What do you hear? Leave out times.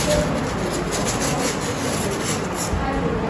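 Cardboard shipping box being handled and opened by hand: flaps scraping and rubbing, with irregular crackles as the wrapped item inside is slid out.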